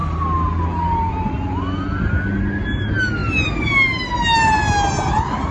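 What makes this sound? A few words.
police siren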